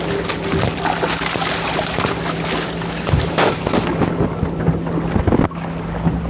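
Wind buffeting the microphone as a rough rumbling hiss, with scattered clicks and knocks and a steady low hum underneath; the hiss thins out about halfway through.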